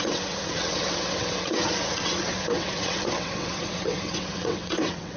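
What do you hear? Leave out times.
Onions and chopped tomatoes sizzling in hot oil in a metal pot while a spoon stirs them.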